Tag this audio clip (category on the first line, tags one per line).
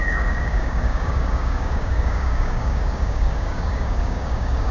Soundscapes > Nature
natural-soundscape
phenological-recording